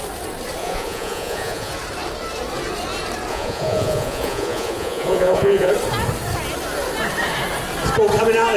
The Lambing Shed, Amners Farm, Burghfield, UK - Sheep shearing demonstration
This the sound of Chris Webber demonstrating how a sheep is sheared. The sheep in question is a North Country Mule crossed with a Suffolk ram. The flock on this farm is full of wonderful sturdy little meat sheep, with incredible mothers, who produce many lambs and a lovely thick, strong woolly fleece. Chris said the Wool Marketing Board currently pay £5 per fleece which is very encouraging to hear. The demonstration was so interesting and inspiring - to me the skill involved in shearing a sheep is no ordinary task and I never tire of watching the process. Keeping the sheep docile and turning it around, all the while working over it with the buzzing clippers (that you can hear in this recording) and somehow managing to not cut the skin, look to me like a real feat. This is how all the wool in our jumpers is obtained - through this action - and it's beautiful to see it being well done.